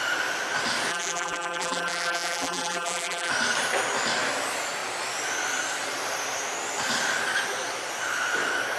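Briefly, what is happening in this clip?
Electric 1/10-scale RC racing sedans with 21.5-turn brushless motors running laps: high motor and drivetrain whines rise and fall as the cars accelerate and brake past.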